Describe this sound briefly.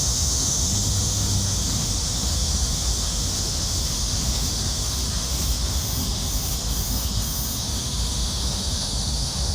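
Steady outdoor ambience: an even, high-pitched hiss over a low rumble, with no distinct events.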